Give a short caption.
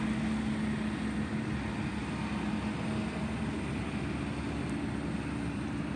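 Boat motor running steadily under a rushing hiss of water and wind.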